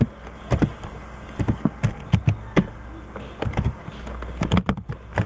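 Computer keyboard typing: irregular keystrokes in short runs of several clicks, with pauses between, over a faint low steady hum.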